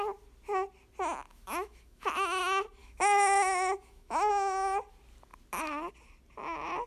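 Baby crying: four short sobbing cries, then three longer held wails of under a second each, then two hoarser, breathier cries near the end.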